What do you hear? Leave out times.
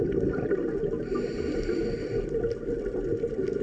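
Underwater ambience heard through a camera's housing: a steady low rumble.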